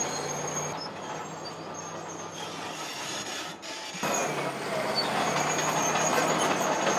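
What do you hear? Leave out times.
Crawler bulldozer working: its diesel engine running under load while the steel tracks clank with a thin, steady high squeal.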